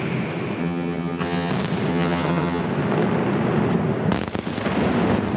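Barrage of Italian daytime firework shells by Senatore bursting in quick succession, a dense, continuous rumble of overlapping reports. Two sharper bangs stand out, about one and a half seconds in and again at about four seconds.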